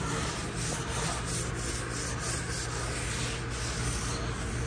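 Paper towel held in tongs rubbing across the oiled steel top of a gas griddle in soft, repeated wiping strokes, spreading a thin coat of seasoning oil.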